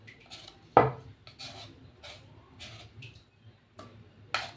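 A wooden spoon and utensil scraping and knocking in a stainless steel bowl of stiff bread dough, in irregular strokes, with a louder knock about a second in and another near the end.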